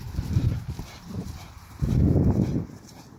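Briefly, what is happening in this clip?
Hoofbeats of a pony cantering on grass, coming and going in loudness.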